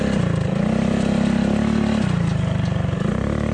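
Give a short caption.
Mini bike's small single-cylinder engine running hard under throttle, heard from on the bike as it is ridden. The engine note holds near steady, with a few brief dips as the throttle is eased off and opened again.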